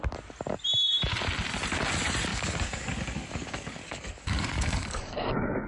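Mountain bike ridden down a rough trail: tyres on dirt and roots and the bike rattling, with a short high squeal about a second in. The sound turns duller about five seconds in.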